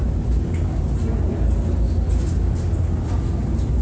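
Steady deep rumble of a large volume of water pushed through Hoover Dam's passages, heard inside a rock tunnel, with a few faint clicks over it.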